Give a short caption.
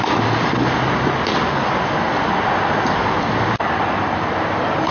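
Tennis rally.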